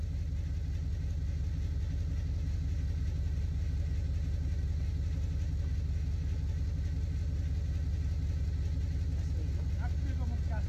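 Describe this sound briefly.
Lifted classic car's engine idling steadily with a low, even rumble.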